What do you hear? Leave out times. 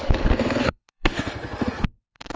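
Dirt bike engine running on a rough trail, with several sharp knocks and clatter from the bike over the ground.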